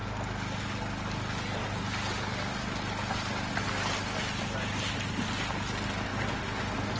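An engine idling steadily, a low even hum, with a rushing hiss of wind and water over it.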